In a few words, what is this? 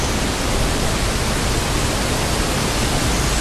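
noise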